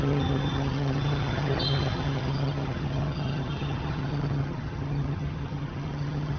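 Street traffic: a steady rumble of engines and tyres, with a few brief high-pitched tones in the first two seconds.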